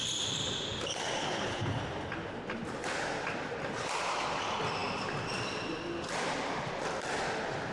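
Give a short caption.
Squash rallies: the ball cracking off rackets and smacking the front and side walls in a sharp, irregular series of strikes that echo around the court, with short squeaks between them.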